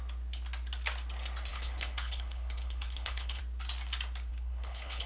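Computer keyboard typing: a run of short, irregular keystrokes, over a steady low hum.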